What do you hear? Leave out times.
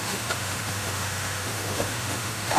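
Small farm tractor's engine running at low revs while its front loader lifts and carries a pallet of firewood, with a few sharp knocks along the way.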